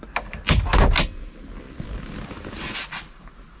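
Small galley fridge door on a boat being pushed shut: a few light clicks, then three sharp knocks about a second in as the door and its latch close.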